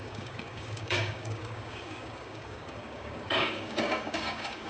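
Cookware being handled on the stove: a spatula working a dosa on its pan, with a sharp clink about a second in, then a clatter about three and a half seconds in as a metal plate lid is handled over a pan.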